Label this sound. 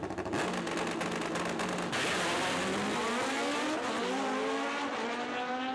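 race car engine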